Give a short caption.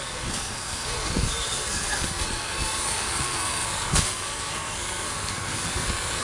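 Several electric radio-controlled short course trucks racing on a dirt track, their motors whining up and down in pitch as they accelerate and brake, over the noise of tyres on dirt.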